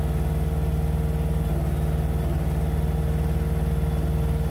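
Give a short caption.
Truck's diesel engine running steadily to drive the hydraulics of its truck-mounted loader crane while the crane swings a slab grab, with a hydraulic hum whose tones shift as the crane moves.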